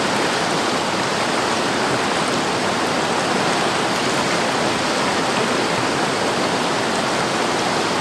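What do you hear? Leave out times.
River water flowing steadily, a constant, even rush of water with no change in level.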